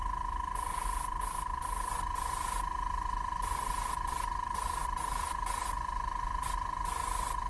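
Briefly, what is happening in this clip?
Airbrush spraying ink in short bursts, its air hissing on and off as the trigger is worked; the airbrush is clogging a little.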